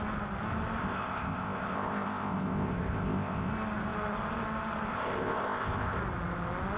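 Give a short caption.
Quadcopter drone's motors and propellers buzzing steadily, their pitch wavering up and down as the drone manoeuvres.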